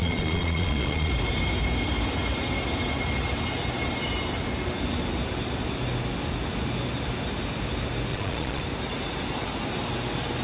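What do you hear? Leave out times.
Alstom Movia R151 metro train at an underground platform.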